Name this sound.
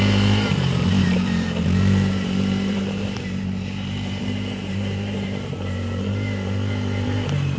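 ATV engine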